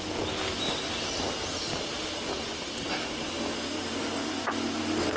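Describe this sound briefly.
Outdoor ambience.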